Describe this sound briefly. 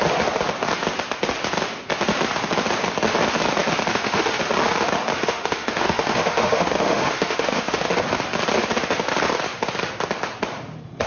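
Dense barrage of firecrackers and fireworks going off together: a continuous crackle of rapid bangs.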